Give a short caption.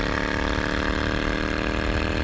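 A motorcycle engine heard from the bike itself while riding, with heavy wind rumble on the microphone.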